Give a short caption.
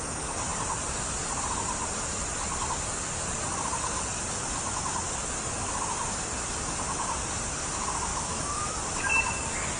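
Black-throated laughingthrush calling: loud separate whistled notes and short phrases.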